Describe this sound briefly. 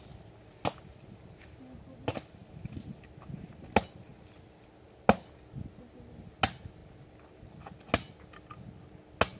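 A series of sharp strikes.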